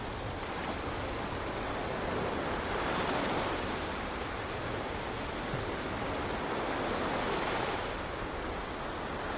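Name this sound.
ocean waves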